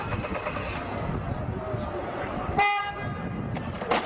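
A car horn gives one short toot, just under three seconds in, over steady street traffic noise.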